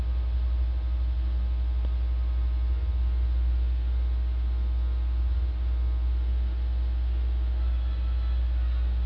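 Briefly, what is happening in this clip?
A steady low hum runs unchanged throughout, with faint thin tones above it.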